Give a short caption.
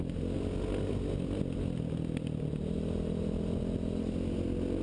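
KTM 500 EXC enduro bike's single-cylinder four-stroke engine under way, heard from a helmet-mounted camera, revving up and easing off again and again as the bike is ridden along a dirt trail. A few sharp knocks and clatter from the bike going over the rough ground are mixed in.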